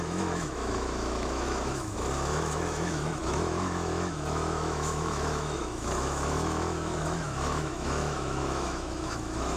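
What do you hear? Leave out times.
ATV engine running under load, its pitch rising and falling again and again with the throttle, heard close up from the rider's seat.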